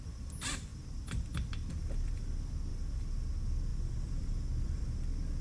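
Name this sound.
tool handling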